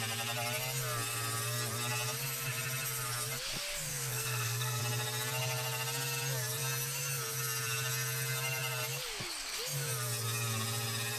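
Electric angle grinder with a sanding disc running against the rough cast surface of a cast iron griddle, grinding down the casting's high spots. It is a steady motor whine whose pitch wavers briefly about three and a half seconds in and sags near nine and a half seconds in as the disc is worked across the iron.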